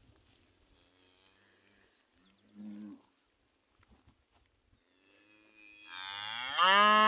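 Cattle mooing: one short, quieter moo about two and a half seconds in, then a long, loud moo near the end that rises in pitch and then holds steady.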